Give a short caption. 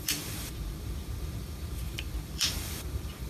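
Handling noise from 3D-printed plastic printer-carriage parts being worked together by hand: four small sharp clicks against a faint steady background.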